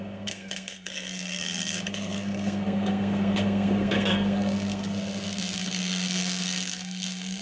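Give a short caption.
Welding on a steel exhaust downpipe.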